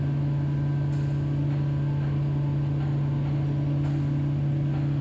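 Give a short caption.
A steady, loud, low mechanical hum with a fainter drone above it, unchanging throughout, like machinery or an engine running without let-up.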